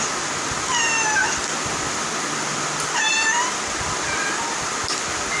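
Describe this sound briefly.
A domestic cat meowing repeatedly.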